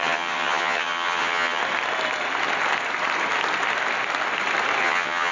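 A large arena audience applauding steadily, a dense wash of thousands of hands clapping in a standing ovation.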